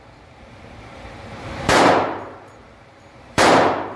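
Two Glock 9 mm pistol shots, under two seconds apart, each ringing out in a long echo off the concrete walls of an indoor shooting range.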